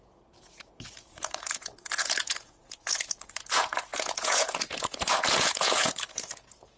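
Foil wrapper of a Panini Elite Extra Edition baseball card pack being torn open and crinkled by hand: a run of crackling tears and crinkles that starts about half a second in and is loudest in the second half.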